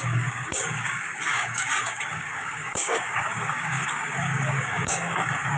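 Sharp knocks of a metal tool striking the lead straps and cell packs in a lead-acid battery case, three loud strikes about two seconds apart with lighter taps between.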